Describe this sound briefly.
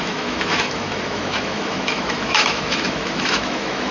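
Hard plastic parts clicking and knocking a handful of times as a 3D-printed chassis is pushed into a toy car's plastic body shell. An electric fan hums steadily underneath.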